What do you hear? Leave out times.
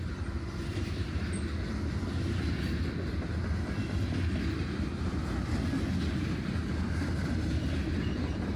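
Freight train cars rolling past close by.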